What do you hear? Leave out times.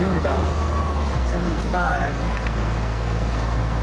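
Road and wind noise inside the cab of an electric-converted pickup truck at about 70 mph on the freeway.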